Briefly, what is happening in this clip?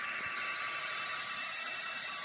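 Sculpfun S30 Pro diode laser engraver at work on plywood: a steady hiss of rushing air from the air assist and cooling fan, with a faint whine from the stepper motors.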